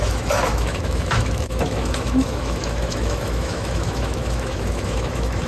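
Pot of rice, ground beef and vegetables simmering faintly on the stove, a low steady bubbling, with a few light clicks about a half and one and a half seconds in.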